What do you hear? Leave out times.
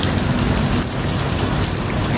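Heavy rain pouring steadily, a dense even hiss of drops that never lets up.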